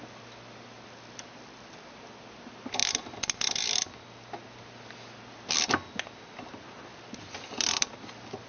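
Three short bursts of metal clicking and rattling, about three, six and eight seconds in, as a three-jaw gear puller is worked into place under the drive-end bearing of an electric motor shaft.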